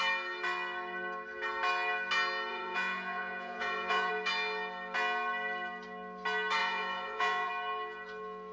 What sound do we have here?
Soundscapes > Urban
Church bell in Ipê, Rio Grande do Sul, Brazil. Recorded with a mobile phone Galaxy, no microphone
religion, acapella, faith